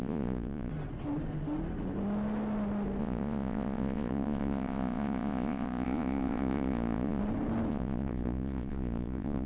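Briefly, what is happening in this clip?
Nissan rally car's engine heard from inside the cabin at high revs on a gravel stage.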